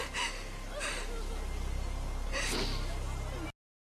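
Gasping, sobbing breaths from a TV drama scene of grief, a few short gasps over a steady low rumble. The sound cuts off abruptly shortly before the end.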